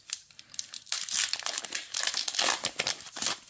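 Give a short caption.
A Yu-Gi-Oh booster pack wrapper being torn open and crinkled by hand.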